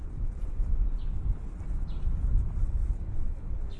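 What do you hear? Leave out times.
Footsteps on pavement at a walking pace.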